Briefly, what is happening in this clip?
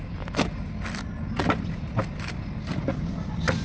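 Large knife chopping and shaving the husk of a young coconut on a wooden board.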